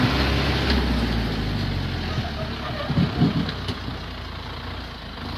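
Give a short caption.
ZIL-131 truck's V8 engine running under load, its pitch rising and falling as the throttle is worked over rough ground.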